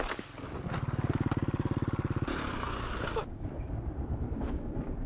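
Dirt bike engine running and revving over rough trail, with a steady held note for a second or so before it eases off. About halfway through, the sound turns abruptly duller.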